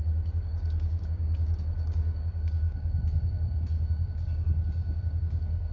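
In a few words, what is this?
diesel locomotive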